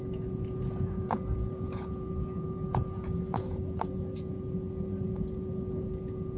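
Steady cabin hum of an Airbus A319 taxiing, its engines near idle, with a constant mid-pitched tone. About four sharp knocks or clicks come in the middle, between roughly one and a half and four seconds in.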